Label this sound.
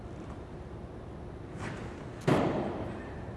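catcher's mitt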